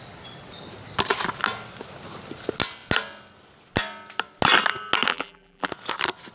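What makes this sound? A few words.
insects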